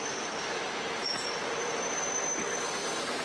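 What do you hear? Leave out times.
ED4M electric multiple unit running past the platform: a steady rush of wheels on rail.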